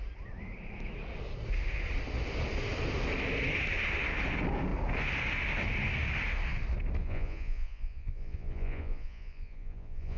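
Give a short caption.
Wind rushing over an action camera's microphone on a paramotor in flight.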